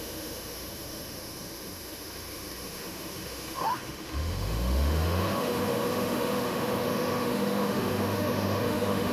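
Wood-Mizer LT70 sawmill engine running at idle, then throttled up about four seconds in, its pitch rising over about a second to a steady, louder high speed. A short squeak comes just before it speeds up.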